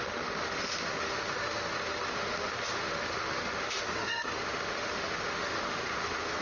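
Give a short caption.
A motor running steadily throughout.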